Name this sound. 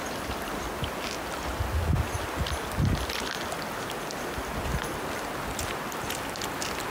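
wind and water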